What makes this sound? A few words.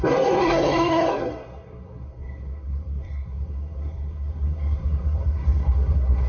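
train horn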